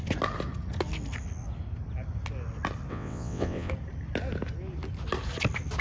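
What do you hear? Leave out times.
Pickleball paddles hitting a hard plastic ball in a volley rally.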